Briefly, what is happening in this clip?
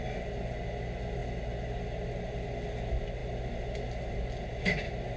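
Kitchen range-hood vent fan running, a steady hum.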